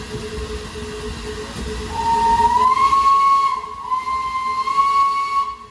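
Steam whistle of LNER A3 locomotive 60103 Flying Scotsman, blown twice about one and a half seconds in: a long single-note blast that rises slightly in pitch as it opens, a brief break, then a second blast that stops a little before the end. Steam hiss and slow running noise of the train underneath.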